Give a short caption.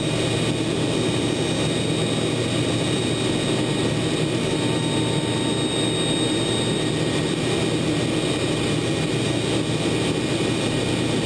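TA-4J Skyhawk's Pratt & Whitney J52 turbojet heard from inside the cockpit in flight: a steady rush of engine and airflow noise with a high turbine whine held at an even pitch.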